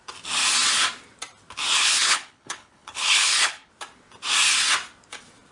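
A thin wooden door piece swept edge-first across sheet sandpaper laid flat: four even, scratchy sanding strokes, each about two-thirds of a second long and about a second and a quarter apart. Each stroke rounds over the door's long edge.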